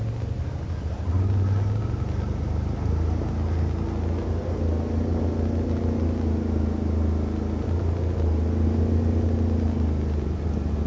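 Quad bike (ATV) engine running while being ridden, a steady low drone that gets louder about one and a half seconds in, its pitch rising and falling a little with the throttle.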